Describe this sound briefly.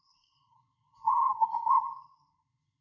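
Local-strain zebra dove (perkutut) cooing.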